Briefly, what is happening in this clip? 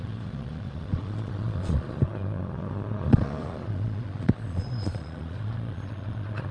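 Distant recycling truck's engine running steadily as a low hum.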